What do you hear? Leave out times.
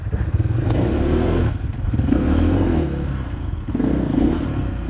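KTM 500 EXC single-cylinder four-stroke enduro bike engine on a slow technical trail ride.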